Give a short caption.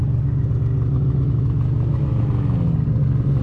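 Polaris 9R Khaos snowmobile's two-stroke engine, fitted with an aftermarket titanium chambered muffler, coming off the throttle.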